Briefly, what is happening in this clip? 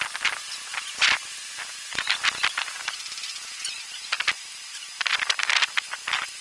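Thin metal reflector strips scraping and sliding against the trough's frame as they are fitted by hand: many short, irregular hissing scrapes.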